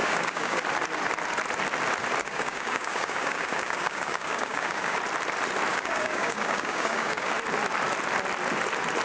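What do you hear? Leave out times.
Concert audience applauding steadily, a dense even clapping that fills the hall.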